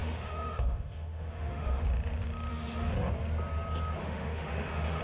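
A backup alarm beeps about once a second, each beep about half a second long, over the steady low running of heavy diesel machinery. A heavy thump comes a little over half a second in as the excavator drops a bucket of coal into the dump truck's bed.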